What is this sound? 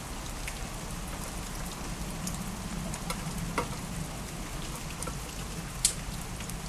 Soundscapes > Urban
Early morning rainfall recorded in an urban area of Leicestershire, England.
morning, raindrops, weather, drops, downpoor, rainfall, terrential, drips, rain, raining, shower